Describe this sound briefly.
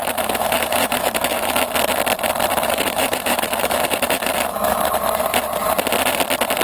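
Wind rushing over a bicycle-mounted action camera's microphone, along with tyre and road noise, while riding at race speed.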